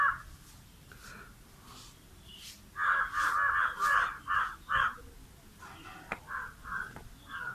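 Crows cawing: one call near the start, a quick run of loud caws about two and a half seconds in, then softer caws toward the end.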